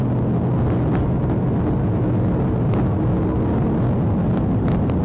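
Police patrol car at highway speed, heard from inside: a loud, steady drone of engine, tyres and wind, with a few faint clicks.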